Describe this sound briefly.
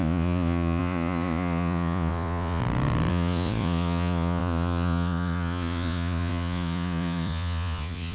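A vehicle engine running close by.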